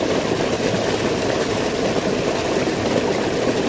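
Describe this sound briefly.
Mountain stream rushing and splashing down a small cascade between boulders: a steady, unbroken water noise.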